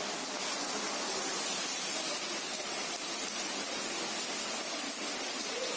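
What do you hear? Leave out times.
Heavy rain pouring steadily onto a flooded street.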